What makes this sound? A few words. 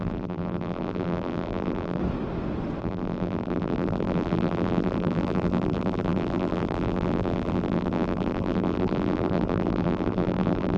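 car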